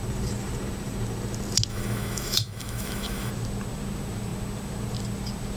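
Two sharp clicks from a pocket knife being handled, just under a second apart, the second louder, with faint light handling ticks around them.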